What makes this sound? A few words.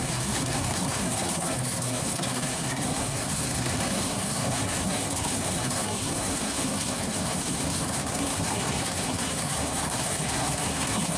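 car engine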